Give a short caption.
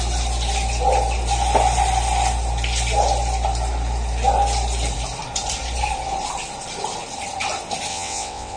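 Kitchen tap running while glasses are rinsed under it, with scattered light clinks of glass.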